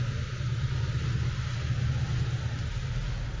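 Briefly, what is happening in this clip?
Car ferry under way: a steady low rumble from its engines and propeller churning the wake.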